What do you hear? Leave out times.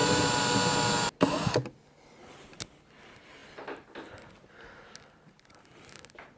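Milwaukee M18 cordless drill boring out a screw that will not unscrew.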